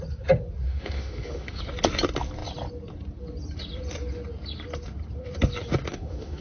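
Scattered metallic clicks and knocks from hand tools and suspension parts being handled, over a low steady rumble. Faint short cooing notes repeat in the background.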